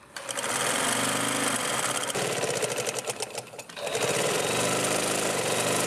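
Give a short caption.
Motor-driven sewing machine running at speed, the needle stitching with a fast, dense clatter. The motor's pitch rises and falls.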